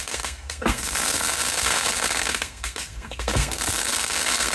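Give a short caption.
A long string of firecrackers going off in dense, rapid crackling.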